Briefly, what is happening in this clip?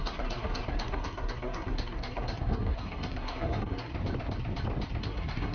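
Fishing boat's engine idling with a fast, even beat, over a heavy low rumble of wind on the microphone.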